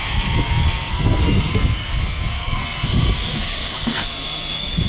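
Wind buffeting the microphone in irregular gusts, with a faint steady high-pitched whine underneath.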